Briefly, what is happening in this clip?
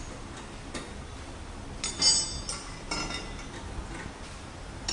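A metal spanner ticking and clinking against bolts and suspension parts as the old front air strut is unbolted.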